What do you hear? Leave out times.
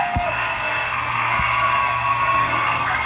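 Studio audience cheering and shouting over a just-finished sliming, heard thin and tinny through a laptop's speakers, a steady crowd din with a few high voices held above it.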